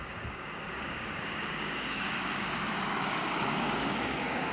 Soundscapes > Urban
Car passing by 7
car, tyres, driving, city